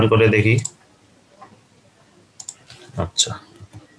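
Computer mouse clicks: a few short, quiet clicks in the second half, after a brief bit of a man's voice at the start.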